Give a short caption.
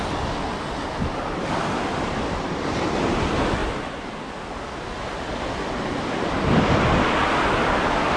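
Ocean surf washing over a rocky reef shoreline, rising and falling in slow swells.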